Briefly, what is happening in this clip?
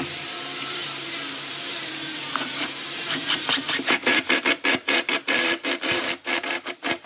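Cordless impact driver driving screws into pine, in three bursts of rapid hammering with short pauses between.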